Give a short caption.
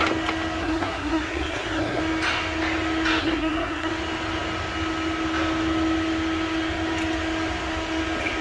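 A steady machine hum, with a few faint clicks and taps from the oil bottle being handled as a splash of engine oil is poured into the filler.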